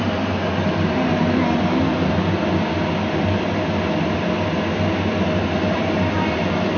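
Steady whir and hum of a running fan, with a thin constant tone over it.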